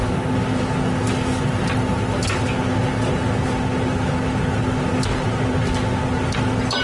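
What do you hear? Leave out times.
Steady appliance hum in a kitchen.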